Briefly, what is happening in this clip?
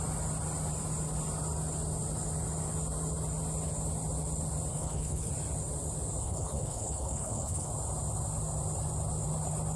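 Steady evening chorus of insects such as crickets, an even high-pitched trill that does not let up, with a faint steady low hum underneath.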